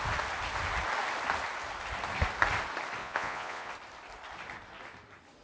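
Audience applauding in a hall, fading away over several seconds.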